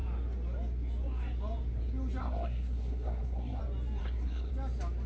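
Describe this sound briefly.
Several people's voices talking over a steady low rumble, with no drumming.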